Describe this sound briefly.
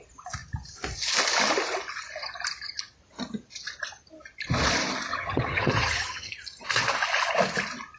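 Asian elephant moving in a muddy pool.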